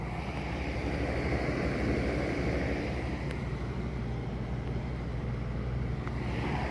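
Goodman 4-ton package heat pump running: a steady low hum with the even rush of its fan's airflow. The hum drops away near the end.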